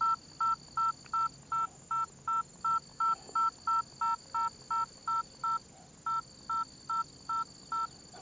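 Mobile phone keypad beeping: the same short two-tone key beep repeated about four times a second as buttons are pressed to scroll through the phone's stored numbers, with a brief pause partway through. A low voice mutters briefly near the end.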